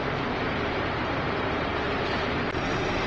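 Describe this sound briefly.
YK circular vibrating screen running empty, its belt-driven exciter shaking the perforated deck on its coil springs.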